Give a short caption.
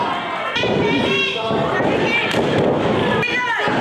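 Shouting voices with several heavy thuds of wrestlers hitting the ring mat.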